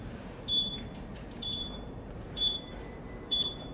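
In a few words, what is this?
alarm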